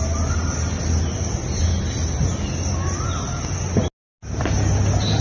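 Outdoor ambience among trees: a steady high insect drone, a few faint bird calls and a low hum underneath. The sound cuts out completely for a moment a little over two-thirds of the way through.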